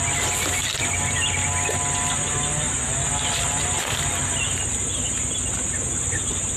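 Steady high-pitched insect chorus buzzing throughout, with a few faint clicks about one, two and four seconds in as the spinning rod and reel are handled.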